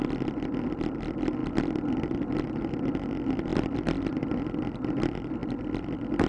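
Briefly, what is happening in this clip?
Steady rumble of a bicycle rolling over concrete and asphalt path, heard from a camera mounted on the bike, with frequent sharp clicks and rattles as it goes over bumps and cracks.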